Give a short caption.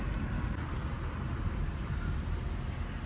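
Steady road and engine rumble of a car driving on a highway, heard from inside the cabin.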